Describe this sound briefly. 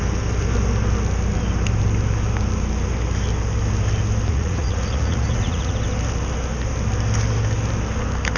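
Steady buzzing hum of a crowd of honeybees at a hive entrance, many wings beating at once.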